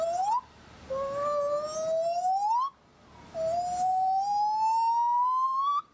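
Gibbon singing: a run of long, loud hooting notes, each two to three seconds, slowly rising in pitch and sweeping up at the end, with short gaps between. A new note starts near the end with a sharp fall in pitch.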